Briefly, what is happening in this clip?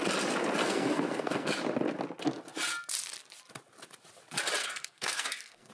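Hand saw cutting through a log, first in short broken runs.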